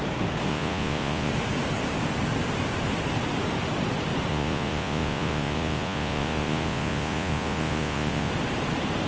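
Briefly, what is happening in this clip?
Turbulent creek whitewater rushing out below a dam outlet, a steady, unbroken wash of water noise.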